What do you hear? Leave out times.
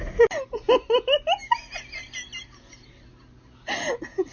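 A person laughing and giggling in a quick run of short bursts.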